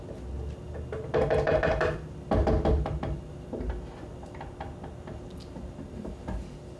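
Spatula stirring the thick dressing in a plastic blender jar, knocking and scraping against the jar's walls to free tahini stuck to the sides. There are two bursts of rapid knocks about one and a half and two and a half seconds in, and lighter taps after them.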